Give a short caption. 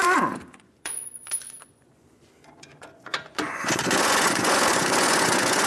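Pneumatic impact wrench spinning a strut-to-knuckle nut.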